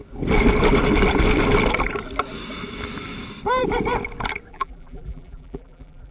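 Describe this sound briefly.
A scuba diver breathing through a regulator, picked up by a camera built into the dive mask.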